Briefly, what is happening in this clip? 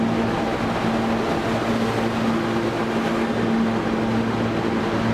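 A Kawasaki R160B subway train running along the platform: a steady loud rumble of wheels on rail, with a low motor hum that keeps cutting in and out.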